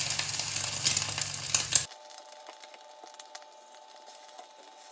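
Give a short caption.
Egg-coated kimbap slices sizzling as they fry in a pan.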